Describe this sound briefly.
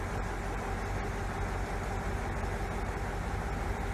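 Heavy truck engine running steadily at an unchanging pitch, a constant drone with no revving.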